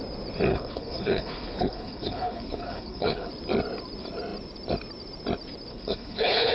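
American Bully dogs breathing hard in short, irregular grunting breaths while tied in a mating tie, with a longer, louder rush of breathy noise near the end.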